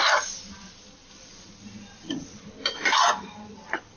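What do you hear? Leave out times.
Spatula stirring potato curry in a kadai, scraping and knocking against the pan several times.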